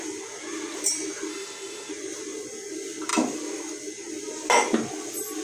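A stainless-steel mixer-grinder jar clinking as it is handled and its lid put on: three short metal knocks, the loudest about four and a half seconds in, over a steady low hum.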